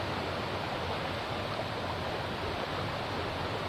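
Steady rushing of a flowing river's current.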